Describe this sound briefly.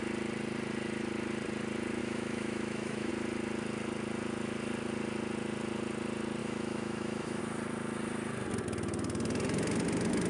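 Murray lawn mower engine running steadily while bagging leaves.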